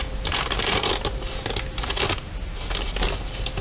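Paper wrapping of an airline cutlery pack crinkling and tearing as it is handled and pulled open. The crackling is densest in the first two seconds, then thins to lighter crackles.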